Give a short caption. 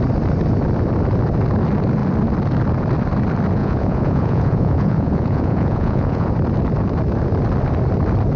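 Steady wind rush on the microphone of a motorcycle ridden at highway speed, with the bike's engine running evenly underneath.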